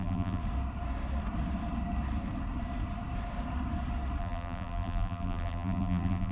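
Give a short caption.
Road bike on Roval Rapide CLX 50 carbon wheels riding at about 37 km/h: steady wind buffeting on the handlebar-mounted camera's microphone and tyres hissing on wet asphalt. A thin steady whine sits above the rush.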